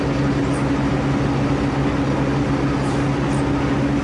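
A steady mechanical drone with a low, even hum, and faint high ticks about once a second.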